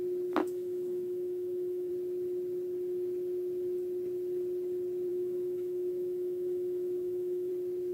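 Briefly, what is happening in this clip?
A steady hum held on one unchanging pitch.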